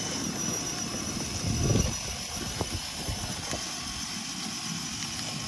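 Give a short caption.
Battery-powered ride-on toy jeep driving on asphalt.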